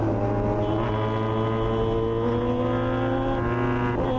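Motorcycle engine pulling under acceleration, its pitch climbing slowly for about three and a half seconds, then dropping briefly at a gear change about four seconds in before climbing again.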